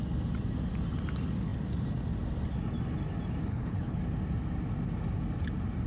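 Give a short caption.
A steady low rumble, like a motor running at a distance, with a few faint light clicks.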